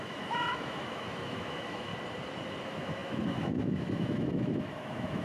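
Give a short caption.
Electrostar electric multiple unit at a station: three short warning beeps.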